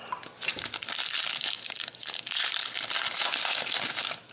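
Wrapper of a 2012-13 Panini Prizm basketball card pack being torn open and crinkled by hand. A dense crackling starts about half a second in, comes in two long stretches, and stops just before the end.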